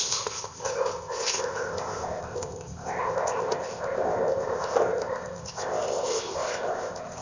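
A dog whining in a string of drawn-out calls, starting about three seconds in.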